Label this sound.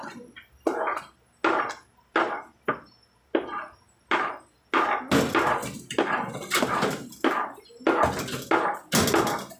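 ladle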